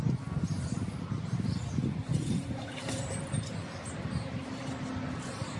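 Shovel digging and scraping in soil around the roots of a young olive tree as it is dug up, with a couple of sharper scrapes near the middle.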